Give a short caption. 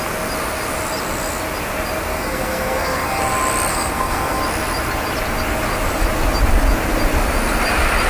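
Airbus A350-900 taxiing: a steady rumble of engine and rolling noise.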